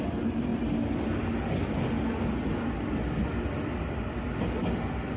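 Electric commuter train running along the station platform: a steady low rumble of wheels on rails, with pairs of sharp clacks as its bogies cross rail joints, a few times over.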